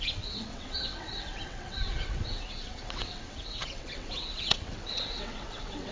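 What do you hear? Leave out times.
Birds chirping: many short, high calls repeating over and over, with an occasional thin held note.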